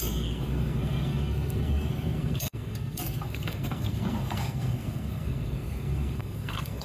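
A perforated metal ladle stirring and turning cooked biryani rice in a metal pressure-cooker pot, with scattered light clinks and scrapes of metal on metal over a low steady hum.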